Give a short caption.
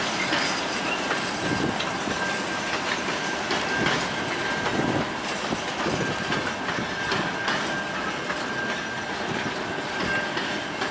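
Covered grain hopper cars of a long freight train rolling past, their wheels clicking steadily over the rail joints, with a thin, steady high squeal running through.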